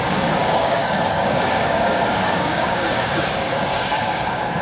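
Steam locomotive running slowly towards the listener, with a steady hiss of steam.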